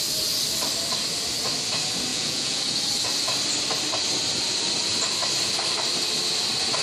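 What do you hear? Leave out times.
Hanshin Railway electric train passing close by and running off down the line: wheels clicking over the rail joints, a steady hiss, and a motor whine that climbs slowly in pitch.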